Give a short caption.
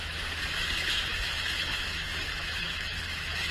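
A rigid inflatable boat under way: water rushing and spraying along the side of its tube, getting louder as the boat gathers speed, over the low steady hum of its engine.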